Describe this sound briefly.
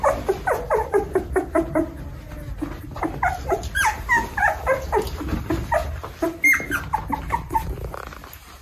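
A litter of Australian Shepherd puppies whimpering and yipping in clusters of quick, short, high calls, with scattered light clicks.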